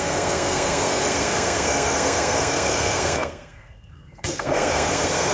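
QPT by StarQ QT-30 commercial pressure washer running with the gun's trigger held, its motor and piston pump at full pressure of about 200 bar and the water jet spraying steadily. A little past halfway the sound drops away for about a second, then comes back suddenly.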